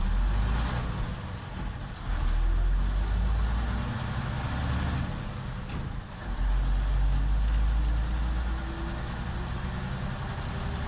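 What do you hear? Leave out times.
Jelcz 043 bus's diesel engine heard from inside the cab as the bus pulls away and accelerates.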